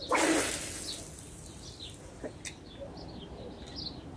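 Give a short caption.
Small birds chirping and twittering faintly, many short high notes in quick runs.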